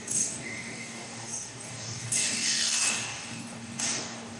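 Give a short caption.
Assembly-line machinery in a battery pack factory running with a steady low hum.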